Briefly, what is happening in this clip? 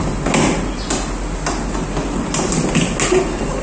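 Aluminium floor plates and bars of an inflatable boat knocking and clinking as they are fitted by hand: scattered light knocks.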